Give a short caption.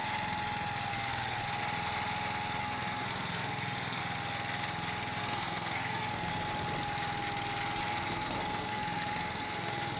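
Cramer HS 450 wood chipper running steadily with nothing being fed, its small air-cooled engine and spinning chipper making a steady mechanical din.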